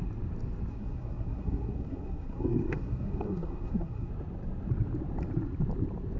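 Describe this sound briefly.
Muffled underwater sound picked up by a submerged GoPro Hero5 Black: a steady low rumble of moving water with scattered clicks and knocks.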